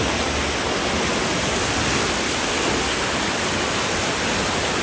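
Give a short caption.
Steady rushing of a swollen, muddy stream in flood.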